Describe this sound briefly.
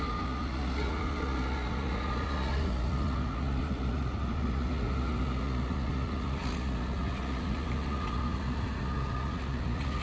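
Caterpillar 140K motor grader's diesel engine running under load as it works a layer of cold-mix asphalt.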